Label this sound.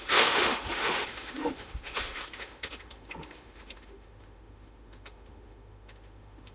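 card packaging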